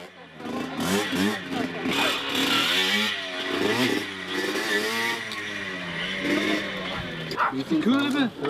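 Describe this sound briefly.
Small two-stroke moped engines revving up and down, their pitch rising and falling over and over.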